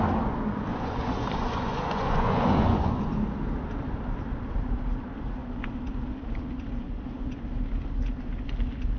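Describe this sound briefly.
Steady low rumble of riding outdoors.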